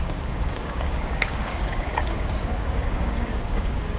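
Low, steady rumble of wind on the microphone, with a few faint clicks, about one and one and a half seconds in.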